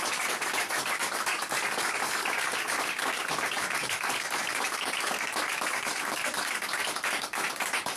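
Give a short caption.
A small audience applauding, many hands clapping at once in a dense, steady patter.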